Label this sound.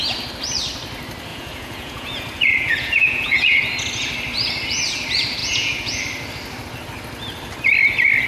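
birds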